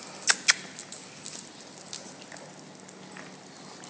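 A puppy's claws clicking and pattering on a hard floor: two sharp clicks about half a second in, then faint scattered ticks.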